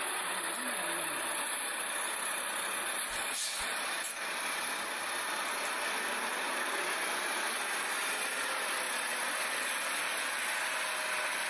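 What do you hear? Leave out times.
Diesel engine of a Volvo BM A25 articulated truck fitted with a concrete mixer drum, running steadily, with an even hiss over it.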